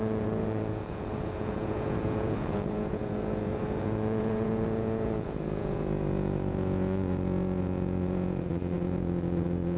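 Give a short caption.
Motorcycle engine running while riding at speed.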